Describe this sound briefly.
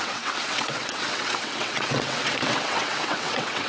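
Footsteps through dry leaves and brush, with a ghillie suit rustling against the undergrowth: a continuous crackle of many small snaps.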